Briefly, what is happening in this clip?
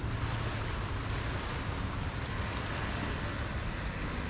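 Steady wind buffeting the microphone over a low rumble.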